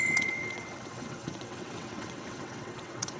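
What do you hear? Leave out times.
Riding an MTRides SKRT electric scooter along a concrete sidewalk: steady wind and tyre noise with scattered clicks over the sidewalk joints, a faint steady hum, and road traffic alongside.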